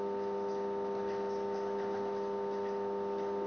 Via Cavallotti, Pavia, Italy - The Silent City II - Electric Generator noise
Electric generator noise recorded in the streed from a gate at the floor level. rain in background.